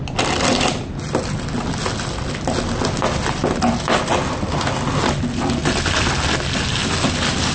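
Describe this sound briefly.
Cardboard packaging handled with scattered light knocks and scrapes.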